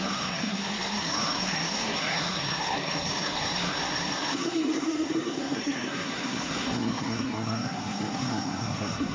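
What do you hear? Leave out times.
Engine-like roar from a custom coffin trailer running steadily.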